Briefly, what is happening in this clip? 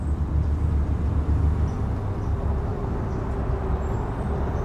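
Steady din of traffic: a low rumble with a broad wash of road noise. Faint high chirps of birds sound over it.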